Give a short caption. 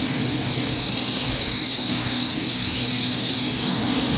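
Steady mechanical hum and hiss of running machinery.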